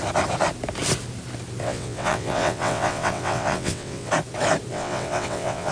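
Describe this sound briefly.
Pelikan M600 fountain pen's 14-karat gold medium nib writing on paper: faint scratching in short stretches, one word or stroke group at a time, with brief pauses between.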